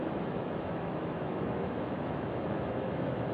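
Steady background noise: an even hiss and rumble that holds at one level throughout.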